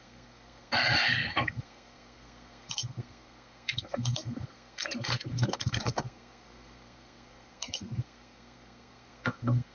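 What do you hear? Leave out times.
Scattered faint clicks and taps of a computer mouse and keyboard picked up by a desk microphone.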